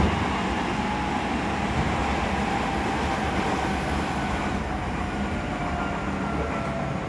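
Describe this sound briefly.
Odakyu 3000 series (first batch) electric train heard from inside the passenger car, its wheels rumbling on the rails. Over this the Mitsubishi IGBT VVVF inverter and traction motors whine in several tones that fall slowly in pitch as the train slows.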